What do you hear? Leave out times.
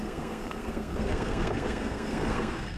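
Hardtail mountain bike riding down a dirt trail: wind rushing over the microphone and knobby tyres rolling on packed dirt, with a few knocks from the bike over bumps.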